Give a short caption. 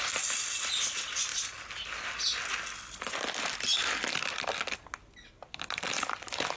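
Small dry seeds pouring from a metal scoop into a large metal bowl of seed and egg-food mix, a dry rustling hiss of grain with small clicks, in several pours with short pauses between them.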